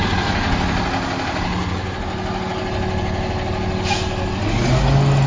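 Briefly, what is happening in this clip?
Rear-loader garbage truck's diesel engine running as the truck pulls up.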